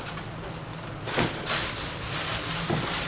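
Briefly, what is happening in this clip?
Food-stall cooking sounds: irregular sharp knocks and clicks of utensils over a steady low hum.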